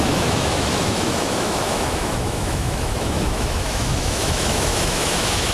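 Heavy storm waves breaking on a pebble shore, a dense, steady wash of surf, with wind blowing on the microphone.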